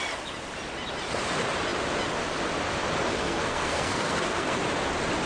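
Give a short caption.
Ocean waves lapping on a shore.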